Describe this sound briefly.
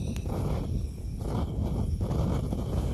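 Handheld gas torch held to a pile of dry twigs, its flame giving a soft, uneven hiss as the kindling starts to catch.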